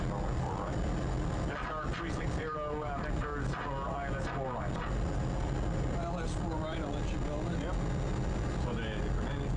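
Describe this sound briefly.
Steady, loud low rumble of Boeing 777 flight-deck background noise, with a faint thin high whine held underneath it.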